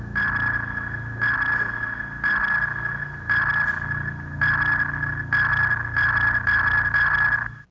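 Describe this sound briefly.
Submarine sonar pings in a film soundtrack.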